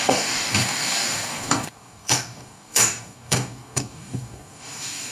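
Plastic poker chips clicking against each other and the table as a stack is pushed into the pot: about seven sharp, separate clicks over a few seconds.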